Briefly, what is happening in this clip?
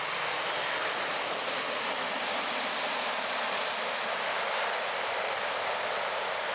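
Twin-engine Boeing 767 jet airliner landing. The jet engines' whine.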